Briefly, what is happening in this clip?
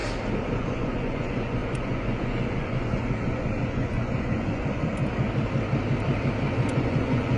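Narrow-gauge diesel train pulling in.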